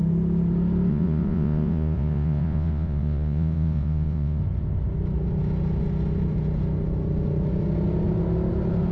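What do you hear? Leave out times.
Ducati Diavel motorcycle engine running under way, its note rising and falling again and again with the throttle.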